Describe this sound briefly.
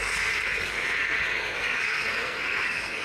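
A passenger train passing close by at speed over a level crossing.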